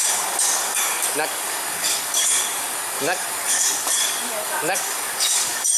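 Torque wrench clicking as the wheel nuts are tightened to 125 Nm, a sharp metallic click each time a nut reaches the set torque, several times in a row.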